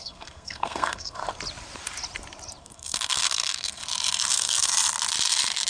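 A handful of small beads poured from a hand onto a heap of beads in an open mussel shell: a few light clicks, then a dense crackling clatter from about two and a half seconds in that cuts off at the end.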